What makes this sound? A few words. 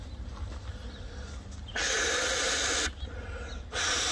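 breath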